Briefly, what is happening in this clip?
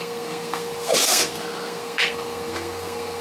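A woman crying quietly.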